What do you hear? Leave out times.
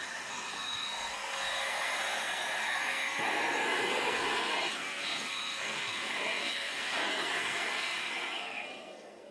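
Handheld vacuum cleaner running over a shaggy rug: a steady rush of air with a high motor whine, its sound changing as the nozzle moves.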